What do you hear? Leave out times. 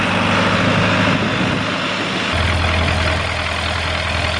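Farm tractor engine running steadily while plowing. Its low drone changes pitch a few times.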